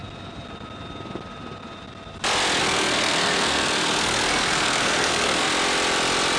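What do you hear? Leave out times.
UH-1Y Venom helicopter running in flight, heard from the open cabin: the twin turboshaft engines whine steadily over the rotor noise.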